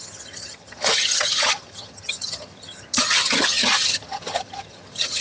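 Grass and plant stalks rustling and crunching as they are handled and pulled, in two short irregular bursts, one about half a second in and another around two and a half seconds in.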